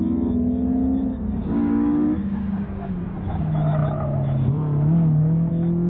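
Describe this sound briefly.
A car engine driven hard through a cone course, its pitch climbing and dropping again and again as the driver accelerates and lifts between the cones.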